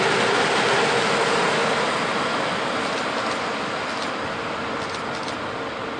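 Freight train of hopper wagons hauled by two DB class 151 electric locomotives rolling away, its wheel and rail rumble fading steadily, with a steady droning tone underneath.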